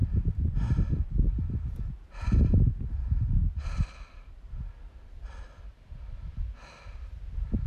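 A hiker's heavy breathing while climbing a steep trail: a loud breath about every second and a half, over a constant low rumble on the microphone.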